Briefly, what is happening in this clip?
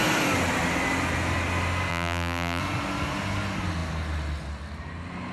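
Side-loader garbage truck's diesel engine revving up and down as it pulls away.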